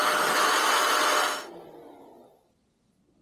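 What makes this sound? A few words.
router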